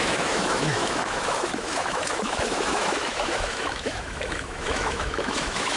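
Shallow seawater splashing and churning as a released bull shark thrashes away through the shallows and a man wades in after it, over small waves lapping at the shore.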